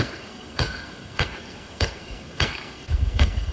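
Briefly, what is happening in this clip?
Pegs being hammered into the ground for marking out.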